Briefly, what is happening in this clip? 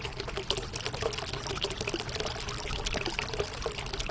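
Water pouring and trickling steadily, as from outlet pipes spilling into the sea.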